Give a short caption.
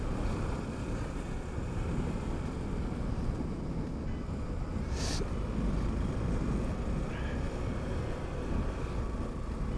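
Motorcycle riding noise at road speed: the Bajaj Pulsar NS200's single-cylinder engine running under steady wind rush on the microphone.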